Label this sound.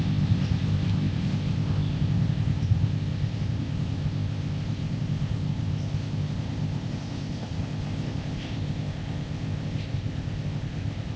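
motor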